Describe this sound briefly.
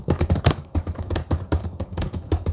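Fast typing on a computer keyboard.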